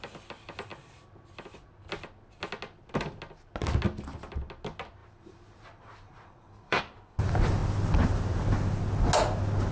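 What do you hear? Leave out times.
Light knocks and clicks of objects being handled on a hard table.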